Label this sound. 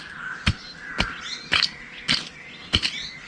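hoe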